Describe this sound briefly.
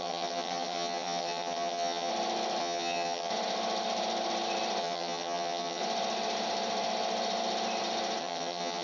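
Home-movie film projector running: a steady mechanical whirr.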